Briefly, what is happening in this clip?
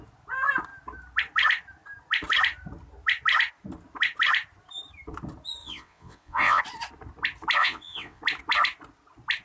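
Quail calling.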